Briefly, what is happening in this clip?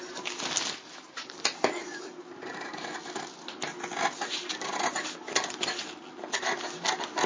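Scissors cutting through newspaper to cut out a paper blouse pattern: faint runs of quick snips and paper rustling, stopping and starting with short pauses.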